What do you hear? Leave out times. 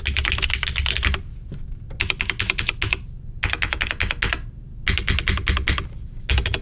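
Custom mechanical keyboards typed on steadily in a sound test, a fast run of sharp key clicks, including a Geonworks F2-84 with Cherry Nixie switches built plateless and with a POM plate. The sound breaks off for short gaps several times between takes. The plateless build is quieter and lets the FR4 circuit board's own sound come through, while the plated build is louder and fuller.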